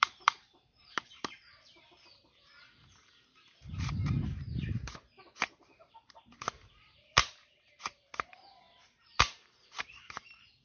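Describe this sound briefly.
Sharp, irregular clicks and knocks of hard plastic toy guns being picked up and handled, with birds chirping in the background.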